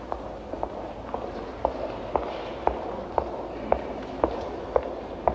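Even, unhurried footsteps on a stone floor, about two steps a second, over a faint steady background hiss.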